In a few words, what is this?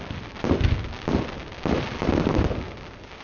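fireworks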